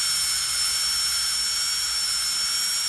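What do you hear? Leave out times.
Dentist's drill running at full speed with a steady high-pitched whine.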